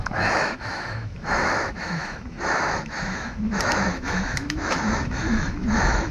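Mountain biker breathing hard and rhythmically into a clip-on microphone, about one heavy breath a second from exertion, with a few sharp clicks and rattles from the bike.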